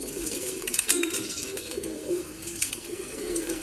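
Domestic pigeons cooing, low wavering coos repeating one after another.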